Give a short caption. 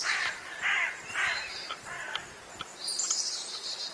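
Woodland birds.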